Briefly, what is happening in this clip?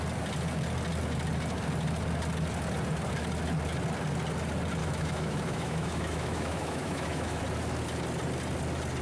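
Kubota DC70 rice combine harvester running steadily as it cuts and threshes standing rice: a constant low diesel engine drone under an even machinery hiss.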